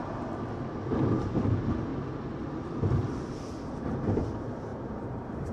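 Steady road and engine noise inside a moving car's cabin, with a few brief low thumps or rumbles.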